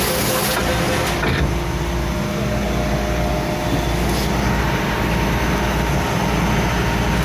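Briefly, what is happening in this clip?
MTR M-Train electric multiple unit running on the Kwun Tong Line.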